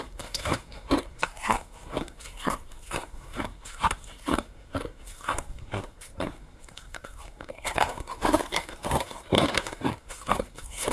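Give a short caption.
Clear ice cubes being bitten and chewed close to a clip-on microphone.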